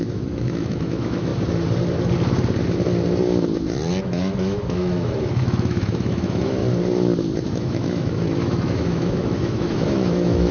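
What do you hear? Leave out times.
Motorcycles riding laps around the vertical wooden wall of a well-of-death, engines running hard.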